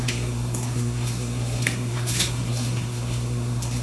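Eating at a table: forks clicking and scraping on plates and chewing of pasta, in short scattered ticks, over a steady low hum.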